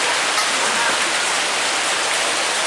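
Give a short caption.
Heavy rain falling steadily onto a pond's water surface, a constant even hiss.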